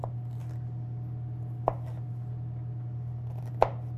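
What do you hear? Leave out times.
Chef's knife slicing a jalapeño into strips on a cutting board.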